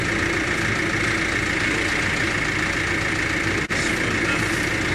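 Engine idling steadily, with a momentary break in the sound about four seconds in.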